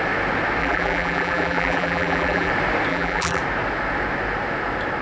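Inline duct fan running with a steady rush of air, and two sharp clicks about two seconds apart from the Sentera STR1 transformer fan speed controller as its knob steps the autotransformer from one speed tap to the next. The fan's sound drops a little after the second click.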